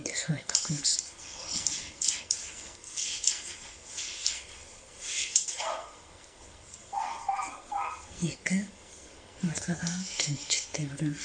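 A quiet, murmured voice in two short stretches, near the start and toward the end, over the soft clicking and scraping of metal knitting needles working yarn. Around the middle come a few short, higher-pitched calls.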